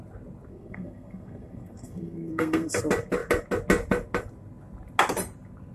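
Wooden spoon stirring thick soup in an enamelled Dutch oven and scraping the pot: a quick run of about ten scrapes over nearly two seconds, then one louder scrape about a second later.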